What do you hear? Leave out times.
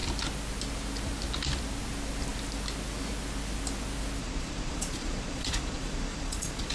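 Typing on a computer keyboard.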